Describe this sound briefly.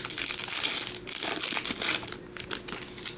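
Foil trading card pack wrappers crinkling in irregular bursts as the packs are torn open by hand and the cards pulled out.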